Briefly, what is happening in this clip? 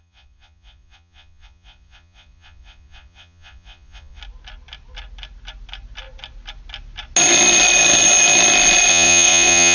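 A clock ticking steadily and growing louder.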